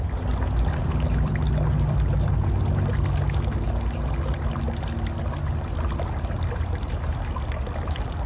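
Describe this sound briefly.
A thin stream of water from a bamboo spout splashing steadily into a water-filled stone basin.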